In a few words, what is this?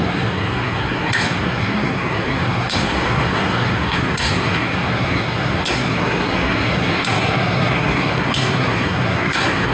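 shuttlecock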